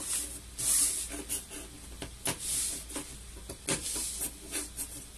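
Scissors snipping into nylon raincoat fabric, a few sharp snips with the fabric rustling between them.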